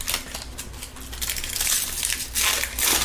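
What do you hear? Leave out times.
Foil trading-card pack wrappers crinkling and tearing as Topps Chrome Jumbo packs are ripped open and the cards handled.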